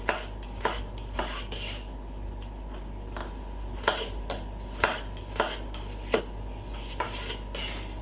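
Kitchen knife slicing a tomato on a wooden cutting board: irregular knocks of the blade striking the board, about one a second, over a steady background hum.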